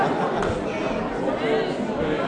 public entering theatre
recording stops where the performance starts